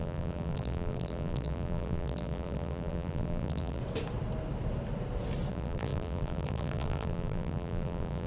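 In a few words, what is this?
computer mouse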